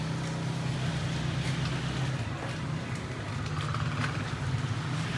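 A steady low engine hum with street noise around it, as of a motor vehicle running nearby, with a few faint clicks.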